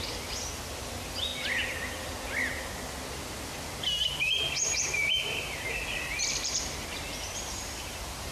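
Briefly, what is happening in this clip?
Evening songbirds singing.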